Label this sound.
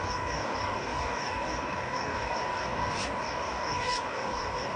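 insects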